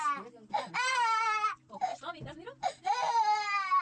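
A toddler crying hard while being bathed in a plastic basin: loud, high wails, one ending just after the start, another about a second long, and a third near the end that slides down in pitch.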